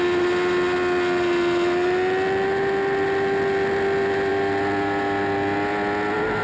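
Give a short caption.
Onboard sound of a 2008 Yamaha YZF-R6's 600 cc inline-four engine at high revs on a racetrack, its pitch rising and falling with the throttle and gear changes.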